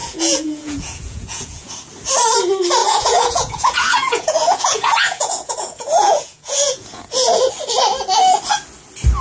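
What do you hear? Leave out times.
Young child laughing.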